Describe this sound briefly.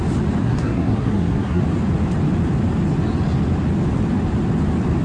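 Jet airliner cabin noise: a steady, even rumble of engines and airflow that holds level throughout, with a few faint ticks.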